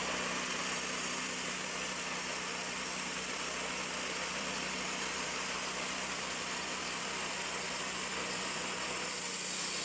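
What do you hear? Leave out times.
Wood-Mizer LT40 portable bandsaw mill running steadily, its engine driving a new 4-degree band blade through a maple log.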